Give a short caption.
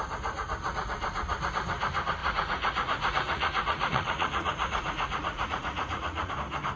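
Recorded Jubilee class steam locomotive sound played by an ESU LokSound decoder through a model locomotive's small onboard speaker: a fast, even run of exhaust chuffs as the model moves.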